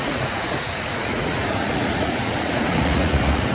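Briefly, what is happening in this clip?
Lake Michigan waves washing onto the shore in a steady rush, mixed with wind buffeting the microphone.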